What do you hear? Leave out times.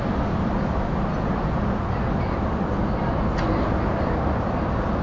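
Wind buffeting the microphone of a GoPro on a moving bicycle: a steady low rumble, with a few sharp clicks.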